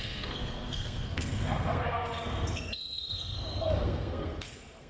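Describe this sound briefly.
Live basketball play in a large, echoing gym: a basketball dribbled and bouncing on the hardwood court, with sneakers squeaking and players calling out.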